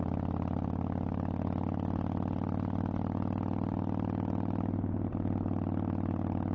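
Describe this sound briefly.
Harley-Davidson Forty-Eight's 1200 cc V-twin running through loud Vance & Hines aftermarket exhaust pipes, held at a steady engine speed.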